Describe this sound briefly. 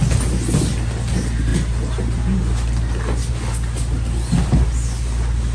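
Gi fabric rustling and bodies scuffing and shifting on foam grappling mats, with a few soft thumps, over a steady low hum.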